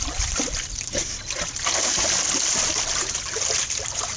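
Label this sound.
dog splashing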